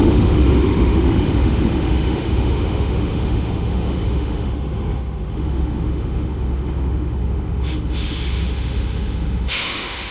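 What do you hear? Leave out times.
Lxd2 narrow-gauge diesel locomotive running light past along the track.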